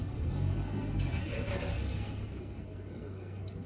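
Street ambience with a motor vehicle passing, swelling in the first half and fading away after about two and a half seconds, with voices in the background.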